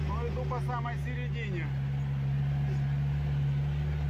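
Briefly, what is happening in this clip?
UAZ 4x4's engine running steadily in low-range gearing through deep mud and water.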